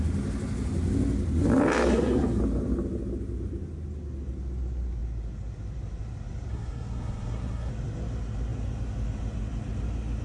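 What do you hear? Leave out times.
Steady low rumble of car engines.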